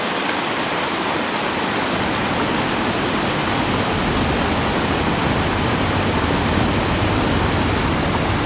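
Steady rushing noise like heavy rain or falling water, with a low rumble coming in about halfway through.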